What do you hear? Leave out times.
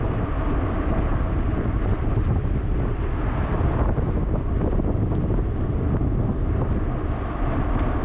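Steady wind rush buffeting a handlebar-mounted camera on a mountain bike riding fast on a road.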